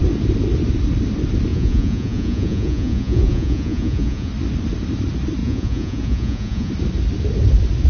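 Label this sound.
wind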